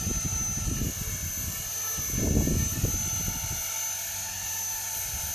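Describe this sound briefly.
A radio-controlled 3D stunt helicopter flying, its motor and rotor making a high steady whine that shifts slightly in pitch as it manoeuvres, over an uneven low rumble.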